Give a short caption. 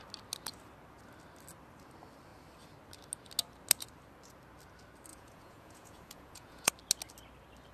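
Distant celebratory gunfire echoing across a valley: scattered single sharp shots.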